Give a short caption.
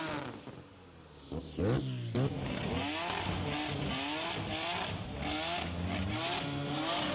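Rotary-engined Mazda drag cars doing burnouts one after another. The engines are held at high revs with a wavering, buzzing pitch over tyre squeal.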